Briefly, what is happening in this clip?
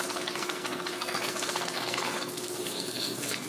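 Water running and trickling through a drip hydroponics system, with a steady hum underneath.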